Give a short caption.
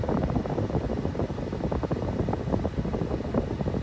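A 2021 Nissan NV200's heater and A/C blower fan running steadily at a high setting, air rushing from the dash vents.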